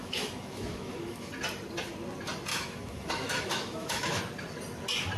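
Kitchenware clinking and knocking while pad thai is cooked: about ten light, irregular clicks and taps of a utensil on cookware, bunched around the middle and near the end.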